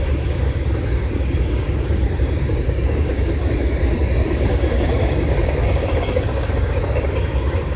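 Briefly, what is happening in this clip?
Freight train passing, a steady low rumble.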